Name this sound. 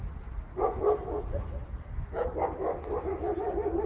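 dog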